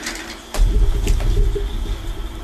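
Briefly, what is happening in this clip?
Papers rustling and scraping close to a desk microphone.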